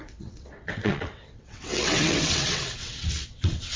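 Cardstock sliding and rubbing across a craft mat as a card is handled, with a couple of soft bumps on the table near the end.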